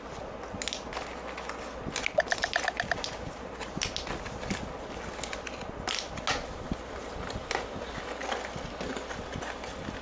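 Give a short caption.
Hand-handling sounds of cardboard boxes and small aluminium coffee capsules on a tiled floor: scattered taps, clicks and rustles.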